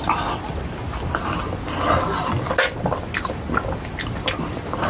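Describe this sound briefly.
Wet, sticky eating sounds of fufu and slimy ogbono soup: fingers squishing the fufu and dragging it through the stringy soup, with chewing and mouth smacks. The sounds come as irregular clicks and squelches.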